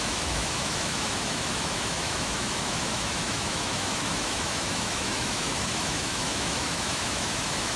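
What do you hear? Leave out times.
Shifen Waterfall, a wide curtain of water pouring over a rock ledge into its plunge pool, giving a steady, unbroken rush of falling water.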